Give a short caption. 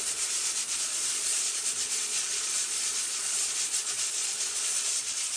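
Chunks of meat frying in hot oil in a metal pot, sizzling steadily while a wooden spoon stirs and scrapes them through tomato paste as the meat browns.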